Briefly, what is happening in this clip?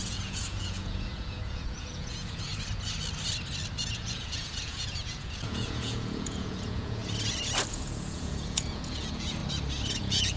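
Birds chirping and calling at intervals, in short high-pitched bursts, over a steady low rumble.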